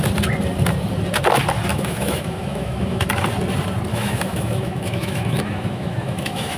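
Dry, dusty sand-cement chunks crumbled by hand: gritty crunching with scattered sharp cracks, the loudest a little under one and a half seconds in.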